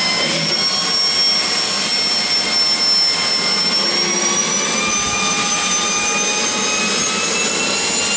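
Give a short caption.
AiResearch Garrett GTP70-9 gas-turbine APU running, a loud high turbine whine over a rushing roar.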